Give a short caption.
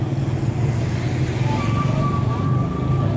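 A small engine idling steadily, a low hum with a fast, even pulse.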